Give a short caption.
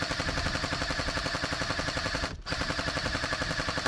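Airsoft gun firing on full auto in two long, rapid bursts.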